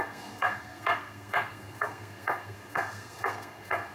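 Chef's knife cutting through a zucchini and knocking on an end-grain wooden cutting board with each slice, in an even rhythm of about two cuts a second, nine in all.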